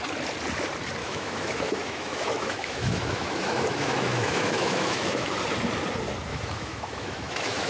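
Sea waves washing and sloshing among the shoreline rocks, with wind buffeting the microphone.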